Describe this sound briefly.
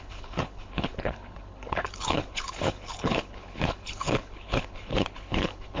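Close-miked eating sounds.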